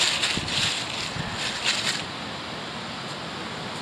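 Dry fallen leaves crackling as a hand rustles through them, in a few short crisp bursts over the first two seconds. The rest is faint steady hiss.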